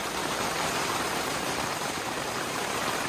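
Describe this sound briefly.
Steady rain falling, an even hiss of many drops without a break.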